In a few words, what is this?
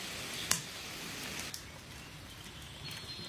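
knife chopping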